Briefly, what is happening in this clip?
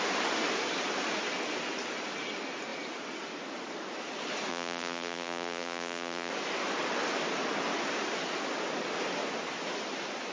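Wind rushing through bare trees and over the microphone, swelling and easing in gusts.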